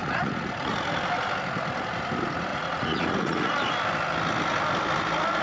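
Diesel engines of a Kubota M6040SU tractor and a Kubota DC70 combine harvester running under load as the tractor pushes the harvester through deep mud, with a steady whine over the engine noise; it grows a little louder about two and a half seconds in.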